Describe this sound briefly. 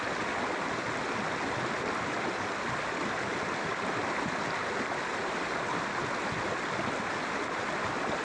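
River water rushing steadily.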